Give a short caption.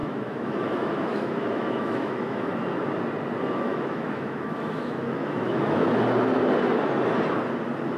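JCB 536-70 Super Agri telehandler's diesel engine running, revving up in swells as it lifts and moves straw bales.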